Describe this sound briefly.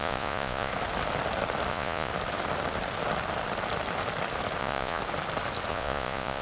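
Steady rain falling on a river: an even, unbroken hiss with no thunder or other sounds standing out.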